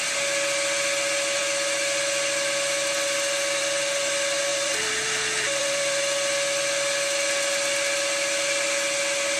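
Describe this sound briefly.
3D printer running a print.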